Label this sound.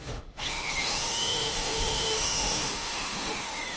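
electric drill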